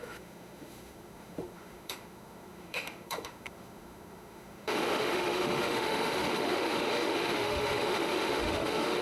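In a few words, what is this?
kitchen appliance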